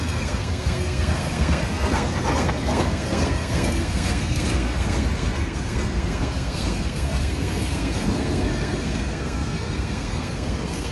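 Freight train rolling by with a steady, heavy low rumble of engines and wheels on the rails.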